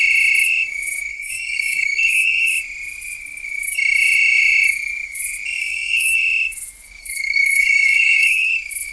Brhlovce, Brhlovce, Slovensko - Village at night: Insects, dogs and TVs
Village at night: Insects, dogs and TVs
Recorded with LOM USI